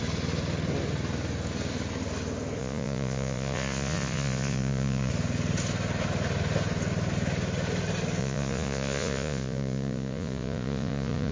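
Petrol walk-behind lawn mower engine running steadily as the mower is pushed across the lawn.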